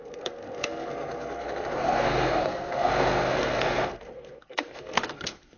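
Sewing machine stitching a short diagonal seam through the layered binding strips, running steadily and growing louder in its second half before stopping suddenly. A few sharp clicks follow near the end.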